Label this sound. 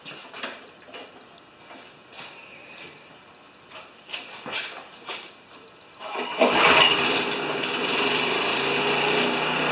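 lawn mower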